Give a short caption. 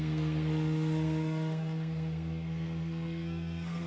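Steady drone inside a Boeing 777-300ER's cabin: a strong low hum with fainter higher tones over it and a wash of air noise.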